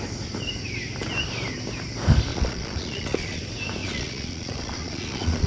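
Forest ambience: a bird repeating short downward-sliding chirps over a steady high drone of insects, with a couple of soft footstep thumps on the path.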